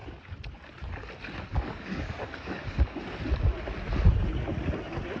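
Water splashing and sloshing around the rafts, with irregular low rumbling from wind or handling on the microphone.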